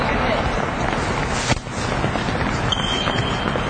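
Many players' feet stepping and shuffling quickly on a gym floor during a footwork drill, a dense steady clatter. A sharp knock sounds a little under two seconds in, and a short high squeak near the end.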